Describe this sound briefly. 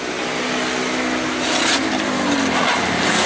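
Cardboard box being handled and pulled up off a styrofoam-packed sewing machine head.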